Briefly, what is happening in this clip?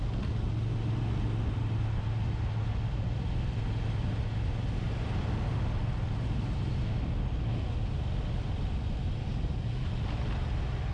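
Honda VT250F Integra's 250 cc V-twin engine running at a steady, even pitch, heard from the motorcycle with road and traffic noise around it.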